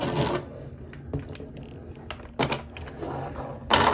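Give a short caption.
Hard plastic popcorn bucket shaped like a car being handled on a table: irregular clicks and rattles.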